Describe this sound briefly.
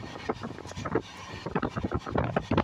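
Running noise of a moving train heard at an open coach window: an irregular rattling clatter over a rumble, with wind buffeting the microphone.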